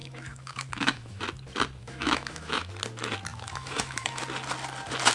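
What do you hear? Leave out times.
Garlic rye bread chips being bitten and chewed: a run of irregular, crisp crunches.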